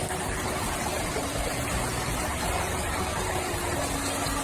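A steady rushing noise with a faint steady hum underneath.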